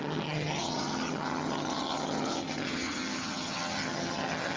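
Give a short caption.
Steyr Puch 650TR's air-cooled flat-twin engine running hard up a hill climb.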